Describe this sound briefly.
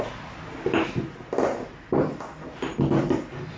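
Pepper being pounded and ground with a pestle in a heavy stone mortar.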